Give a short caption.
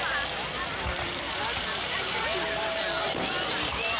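Crowd of spectators talking and calling out over one another, with several sharp bangs from aerial fireworks shells bursting.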